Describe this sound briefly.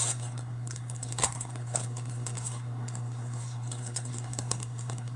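Football trading cards being handled and slid through the hands: scattered small clicks and rustles of card stock.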